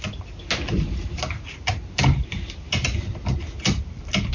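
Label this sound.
air rifle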